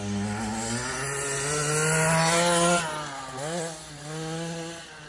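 Small dirt bike engine revving hard as the rider accelerates over a bumpy dirt track, its pitch rising for about three seconds and then dropping sharply as the throttle closes. It revs up twice more, briefly, then drops away as the bike moves off.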